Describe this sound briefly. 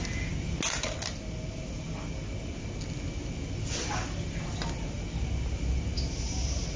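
Bamboo skewers clicking and tapping lightly as tempeh cubes are pushed onto them, with three sharper knocks spread through, over a steady low background hum.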